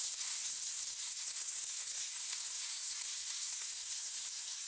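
Chopped shallots frying in hot oil with mustard seeds in a kadai: a steady, high sizzle.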